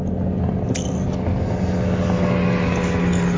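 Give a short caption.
A motor hums steadily.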